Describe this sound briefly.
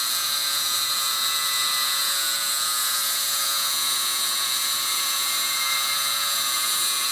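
Angle grinder with an abrasive cutting disc running steadily at full speed with a high whine, cutting into the steel shell of a refrigerator compressor.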